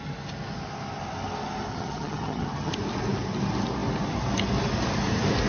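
Pickup truck approaching on a rain-wet road. Its engine hum and the hiss of its tyres on the wet tarmac grow steadily louder as it nears.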